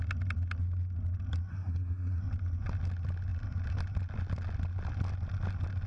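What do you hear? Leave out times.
Loud, steady low rumble of wind buffeting a bike-mounted action camera and tyres rolling over a gravel track as a mountain bike descends, with scattered light rattles from the bike.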